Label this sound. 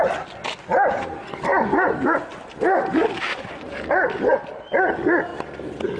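dog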